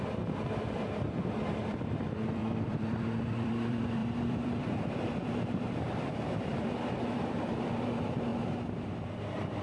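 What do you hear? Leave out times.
Triumph Tiger 1200's three-cylinder engine running at highway cruising speed under a steady rush of wind and road noise, its note slowly rising and falling a few times as the throttle changes.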